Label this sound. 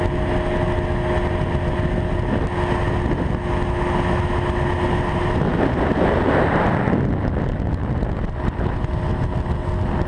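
outboard motor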